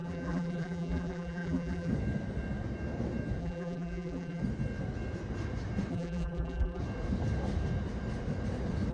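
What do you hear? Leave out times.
SCT Logistics freight train's boxcars rolling steadily past, their wheels rumbling and clattering over the rails, with a steady high-pitched ring over the rumble.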